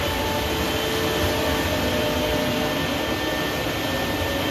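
X-Scrub Pro electric floor scrubber running, its vacuum motor and spinning scrub brushes making a steady whir with a faint high whine on top.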